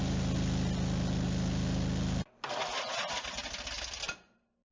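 Garden-tractor engines running in short edited clips. A steady engine run cuts off sharply about two and a half seconds in. A shorter, noisier, hissier stretch of machine sound follows and fades out, and another engine starts running just at the end.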